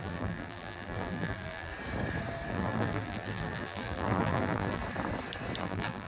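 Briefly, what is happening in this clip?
A Specialized Turbo Vado e-bike being ridden on pavement: a steady rush of wind and rolling noise, with scattered clicks and rattles from the bike.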